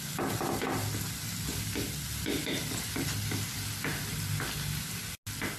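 Wooden spatula stirring and scraping grated cauliflower zaalouk in a nonstick frying pan, with irregular scrapes and taps against the pan over a quiet sizzle. The zaalouk is cooked through and being given a last stir.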